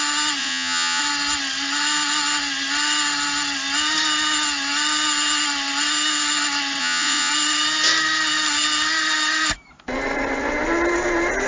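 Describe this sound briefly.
Electric motor and gearbox whine of a scale RC tow truck pulling a loaded trailer, heard close up from a camera mounted on the truck. The whine is steady, wavering slightly in pitch with the throttle.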